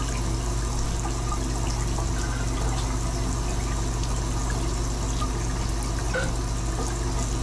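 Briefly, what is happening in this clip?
Water running steadily in a bathtub.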